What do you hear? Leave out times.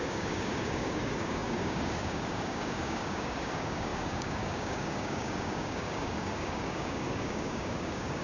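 Steady rush of a fast mountain creek below the trail, easing slightly over time.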